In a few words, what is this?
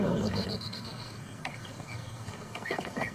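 horse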